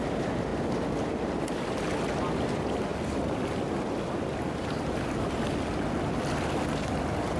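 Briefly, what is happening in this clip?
Steady rush of water and wind on the microphone, with a ship's engine running low underneath.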